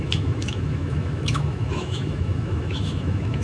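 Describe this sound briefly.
Two people chewing soft chocolate and coffee-cream chiffon cake close to the microphone, with scattered sharp wet mouth clicks and smacks.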